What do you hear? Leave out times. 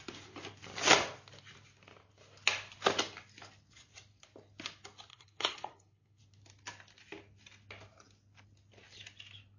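Cardboard and plastic packaging being torn open and slid apart by hand to free a silicone garlic peeler.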